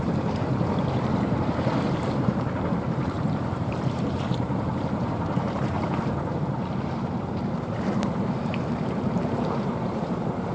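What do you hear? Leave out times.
Steady low drone of a small coastal container ship's diesel engine as it passes close by, with the wash of its wake and wind on the microphone.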